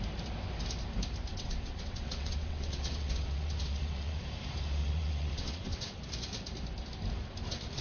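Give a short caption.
Scania N94UB single-deck bus's rear-mounted diesel engine working hard under load, heard from inside the saloon, with a deep rumble and interior panels rattling.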